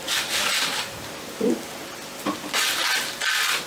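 A small paper packet of candy being shaken upside down over a plate, its contents rattling out in a few short bursts, the last near the end being the loudest.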